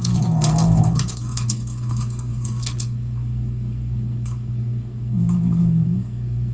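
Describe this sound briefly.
Typing on a computer keyboard: runs of key clicks with short pauses, over a steady low hum.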